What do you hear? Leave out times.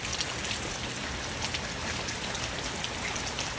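Steady rain falling on tree leaves, with many individual drops ticking through the hiss.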